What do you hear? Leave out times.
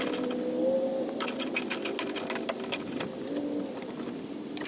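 Quick runs of light clicks and ticks from hand tools as screws are backed out of the plastic fender-well liner at the front bumper cover of a 1996 Chevy Impala SS. A faint low wavering hum runs underneath.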